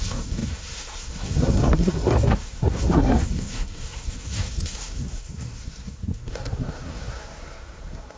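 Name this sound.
dog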